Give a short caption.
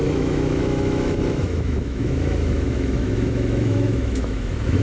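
2021 Yamaha Tenere 700's parallel-twin engine running under load as the motorcycle is ridden, its pitch rising and falling with the throttle.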